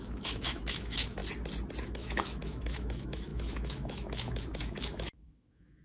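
A rapid, irregular series of sharp clicks and snaps over a low hum, stopping abruptly about five seconds in.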